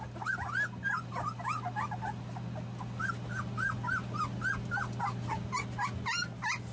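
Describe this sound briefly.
Young puppies whimpering and squeaking in clusters of short, high cries as they push in under the mother dog to nurse, begging for milk. A steady low hum runs underneath.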